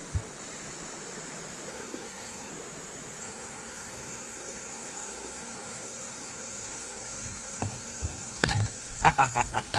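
Steady rush of a shallow, clear creek flowing over a gravel bed. Near the end a quick run of sharp clicks and splashes cuts in.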